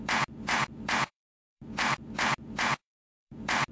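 Hand claps in sets of three, about 0.4 s apart, each set followed by a short silent gap: two full sets and the start of a third, eight claps in all.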